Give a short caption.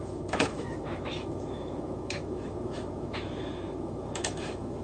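Handling noise from a phone camera being moved.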